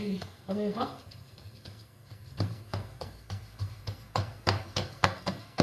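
Hands patting and pressing a sheet of stuffed bread dough flat on a baking tray: a run of quick soft slaps, several a second, starting about two and a half seconds in.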